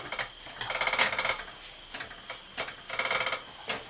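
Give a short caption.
Wooden spatula stirring ghee-roasted ragi flour in a steel kadhai: repeated scrapes against the pan, with sharp ticks and knocks in between.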